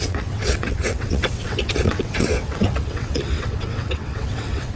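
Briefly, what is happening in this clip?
Eating rice-noodle soup: slurping noodles and chewing.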